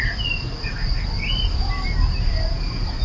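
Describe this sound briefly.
Garden ambience: a steady high-pitched buzz like an insect trill runs throughout, with faint scattered songbird chirps in the background and a few soft clicks.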